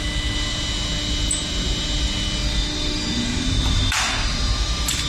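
Steady electrical hum of the fastener insertion press standing powered on, with a sharp metallic click about three and a half seconds in and two more close together about a second later as small steel tooling parts are handled on the worktable.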